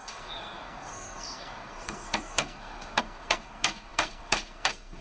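A fluted wooden dowel being tapped into a glued hole in a plywood strip: about nine sharp taps, roughly three a second, starting a little over two seconds in.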